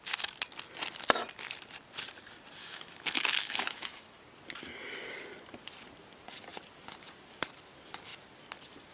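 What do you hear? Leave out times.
Foil trading-card pack wrappers being torn open and crinkled by hand.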